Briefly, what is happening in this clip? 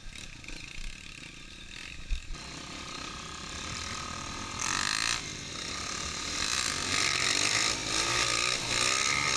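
Honda CRF 230 trail bike's single-cylinder four-stroke engine running on the move, with other dirt bikes alongside, its pitch rising and falling with the throttle.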